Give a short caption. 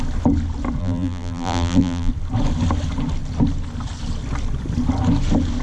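Wind buffeting a boom-mounted camera's microphone as a small sailing dinghy moves under way, with water washing along the hull.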